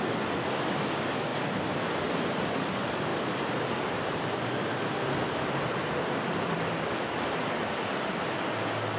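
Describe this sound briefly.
Fast-flowing water of a wild-river water slide rushing and churning down the channel, heard close to the water's surface as a loud, steady rush.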